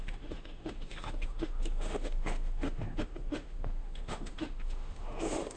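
Close-miked eating sounds: wet chewing and lip smacks while biting and eating a peeled prawn coated in chili sauce, in many short sharp clicks. About five seconds in comes a denser run of wet mouth noise.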